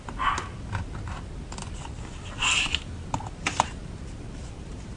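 Craft knife cutting card along a ruler on a cutting mat: a few short scratchy strokes with light clicks and taps, most of them between about two and four seconds in.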